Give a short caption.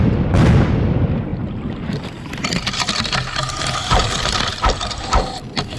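Water sloshing around a Hobie Pro Angler kayak's hull as it pushes into tule reeds, with reed stems brushing and crackling against the boat.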